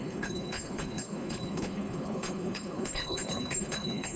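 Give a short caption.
Hand hammer and striker's hammer beating red-hot iron on an anvil: rapid, irregular metal-on-metal blows with a bright ring.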